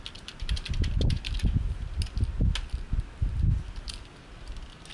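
Typing on a computer keyboard: quick, irregular key clicks that pause about four seconds in.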